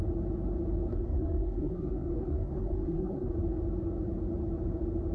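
A parked car idling, heard from inside the cabin: a steady low rumble with a constant hum.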